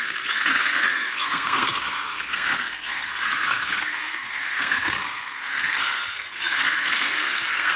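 Small handheld mini chainsaw running and cutting through low, leafy ground-cover stems: a continuous high buzzing rasp that swells and eases as the saw is swept back and forth, with a brief dip about six seconds in.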